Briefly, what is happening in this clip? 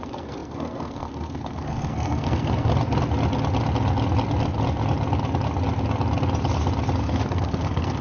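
Pro Mod drag racing cars (a Chevelle and a GTO) first running at a steady level.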